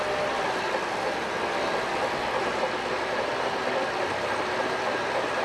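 Shantui DH17 crawler bulldozer working as it pushes soil. Its engine and steel tracks make a steady heavy-machinery noise, with faint metallic squealing tones.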